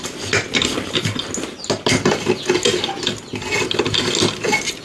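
A metal wrench clicking and scraping on the steel housing bolts of an Anauger vibrating submersible pump as the bolts are tightened: a few sharp metallic clicks at irregular intervals, with lighter ticks and scrapes between them.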